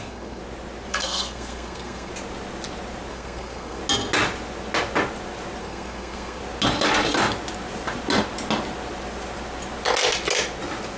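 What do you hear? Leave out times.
Metal utensil clinking and scraping against a stainless steel pot as cooked black-eyed peas are dished into a bowl, with the pot's glass lid handled and set back on. Sharp separate clinks come irregularly, some in quick clusters of two or three.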